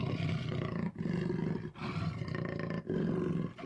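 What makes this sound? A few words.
jaguar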